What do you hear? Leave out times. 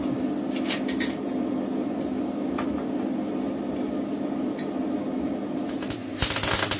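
Light metallic clinks of cutlery pieces being handled on a steel workbench, over a steady low hum.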